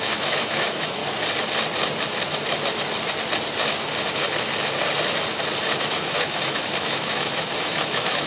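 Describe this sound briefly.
Fire engine running steadily at a working house fire, with the hiss of a hose stream spraying water.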